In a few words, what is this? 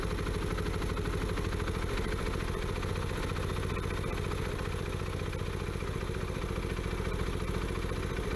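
motorcycle engine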